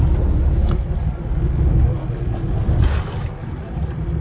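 Wind rumbling on the microphone aboard a boat, with a splash about three seconds in as a hooked fish thrashes at the surface beside the landing net.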